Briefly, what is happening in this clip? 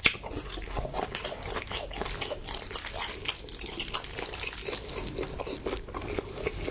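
Close-miked eating sounds: wet, sticky chewing of braised pig's trotters and spicy mixed noodles, with dense small clicks and smacks throughout.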